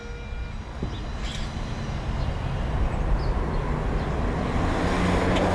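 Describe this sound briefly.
A motor vehicle going by.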